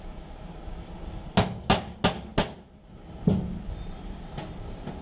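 Hammer blows on a punch held against the galvanized steel sheet floor of a metal trunk, marking screw holes: four quick sharp strikes about a third of a second apart, then a fifth a second later and a couple of faint taps.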